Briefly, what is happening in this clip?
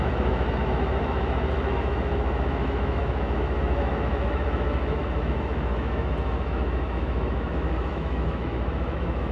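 Passenger train running on the station track.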